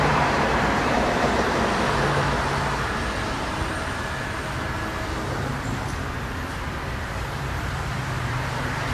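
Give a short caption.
Road traffic passing.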